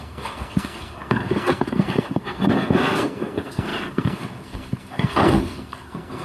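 Irregular knocks, thuds and scrapes of a large poster board being fetched and carried past wooden chairs and a table, along with footsteps. The sharpest knock comes a little under two and a half seconds in.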